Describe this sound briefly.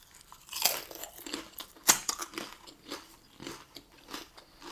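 Close-up eating sounds.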